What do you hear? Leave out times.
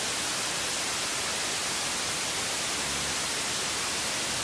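Television static: a steady, even hiss of white noise with no change in level.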